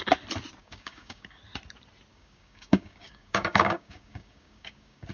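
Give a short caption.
Hands handling a clear plastic food container and peeled pomelo flesh: scattered small clicks, taps and rustles.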